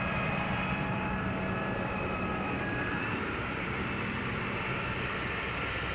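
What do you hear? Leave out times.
Flatbed tow truck's engine running steadily with its hydraulics working as the bed lowers a disabled car.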